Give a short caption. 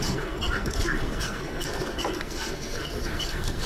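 A team of harnessed sled dogs running on a leaf-covered trail while pulling a wheeled cart: a steady patter of paws and rustle of leaves and wheels.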